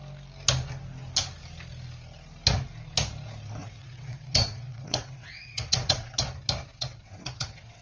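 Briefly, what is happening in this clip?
Two Metal Fight Beyblade tops, Hades Kerbecs and Leone, spinning in a plastic stadium with a steady low whir.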